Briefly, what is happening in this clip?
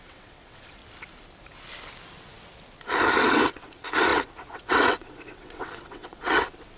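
Someone slurping and eating rice-vermicelli noodles with chopsticks.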